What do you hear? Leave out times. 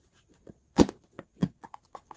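Plastic packaging crinkling and tearing, with scattered sharp clicks and taps as small glitter and rubber shapes are handled and set down.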